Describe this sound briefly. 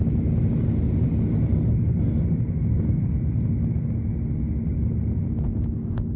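Airbus A320 turbofan engines and airflow heard from inside the passenger cabin during takeoff and climb: a loud, steady low rumble with a held hum.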